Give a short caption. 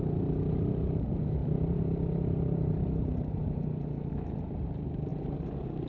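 Motorcycle engine running at low speed on a rocky dirt trail.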